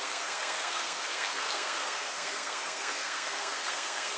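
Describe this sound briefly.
Small, shallow, rocky river flowing over stones: a steady rush of water.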